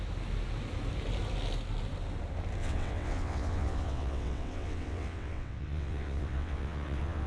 Berlin: Vermessungspunkt Friedel- / Pflügerstraße - Klangvermessung Kreuzkölln ::: 22.06.2012 ::: 00:27
22 June 2012, 00:27